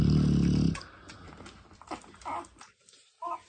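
A large mastiff-type dog gives a low rumble from the throat lasting about a second. Faint small sounds follow, with a brief higher sound near the end.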